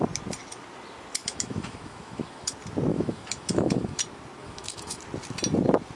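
Small metal hardware (bolt, nut and washers) and a wrench clinking and jangling against a metal steering arm as they are handled, in irregular clusters of short clicks with handling rustle between.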